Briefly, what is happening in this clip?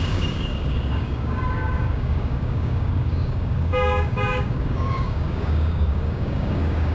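City traffic heard from a slow-moving motorcycle: a steady low rumble of engine and road noise, with vehicle horns honking again and again.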